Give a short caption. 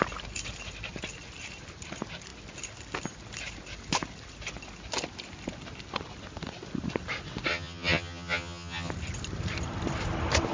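Small Maltese dogs whimpering, with scattered sharp clicks throughout.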